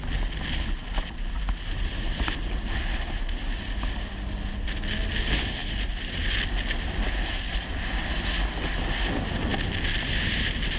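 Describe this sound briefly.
Personal watercraft running at speed: a steady engine drone under heavy wind buffeting on the microphone and rushing water from the hull and spray.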